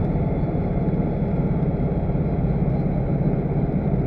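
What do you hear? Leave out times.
Race car's V8 engine running hard at steady high revs while lapping the track, heard from inside the car with wind and road noise.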